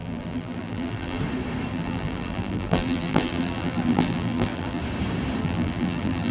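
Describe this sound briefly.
A DB n-Wagen passenger coach rolling along the track, heard from an open window: wheels clattering over rail joints and points.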